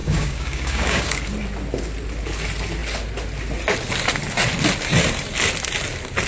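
Filled carrier bags of groceries rustling and crinkling as they are handled. From about halfway through there is a run of short knocks and thuds as the bags are set into a pickup truck's bed.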